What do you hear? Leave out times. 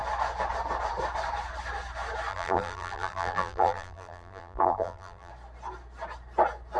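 Hand tool rubbing and scraping over the bare steel of a stripped 1963 Chevy C10 door panel in quick rasping strokes, as the panel's dents are worked before body filler.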